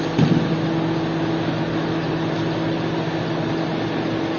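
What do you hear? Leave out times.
Steady mechanical hum of workshop machinery in a carpet-washing shop.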